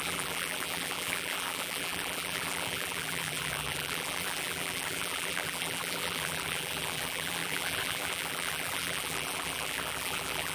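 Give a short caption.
Heavy downpour: a steady, loud hiss of rain.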